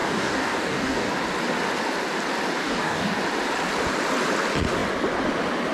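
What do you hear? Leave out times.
Shallow stream running over a rocky riffle: a steady rush of water.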